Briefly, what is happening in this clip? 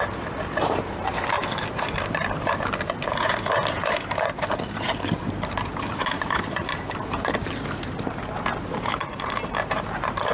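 Shiba Inu eating dry kibble from a stainless-steel bowl: irregular crunching and clicking, with kibble clinking against the metal.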